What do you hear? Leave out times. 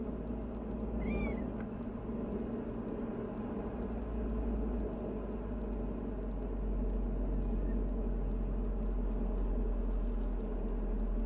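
Diamond DA40 single-engine plane's engine and propeller drone, heard steadily inside the cockpit during the final approach and flare.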